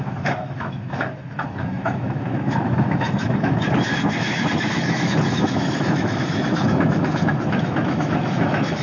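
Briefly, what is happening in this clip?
Kobelco hydraulic crawler excavator's diesel engine running under working load, with metal clanks and rattles from the tracks and bucket.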